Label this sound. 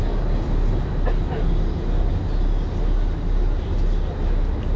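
boat engine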